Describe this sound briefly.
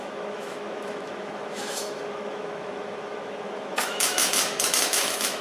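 MIG welder tack welding sheet-metal rust repair panels in place.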